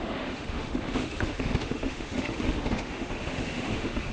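Mountain bike rolling fast over a rough dirt trail: steady tyre noise with frequent rattles and clatter from the bike.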